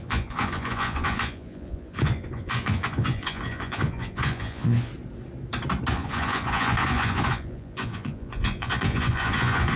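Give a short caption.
Screwdriver loosening the CPU cooler's retaining screws on a desktop motherboard: irregular clicks, short scraping turns and light rattles of the metal heatsink being handled.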